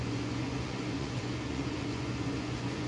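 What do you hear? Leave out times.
Steady low machine hum with an even hiss of moving air, as from a fan-type appliance running without change.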